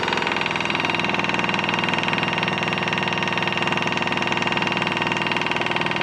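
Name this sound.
toy washing machine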